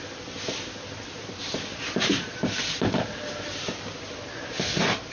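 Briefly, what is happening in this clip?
Hands working flour in a large steel bowl: soft irregular rubbing with scattered taps and scrapes against the metal.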